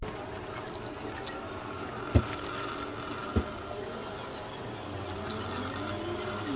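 Copper(II) acetate solution running in a thin stream into a glass jar as it is filtered, a steady trickle and splash with a couple of light clicks.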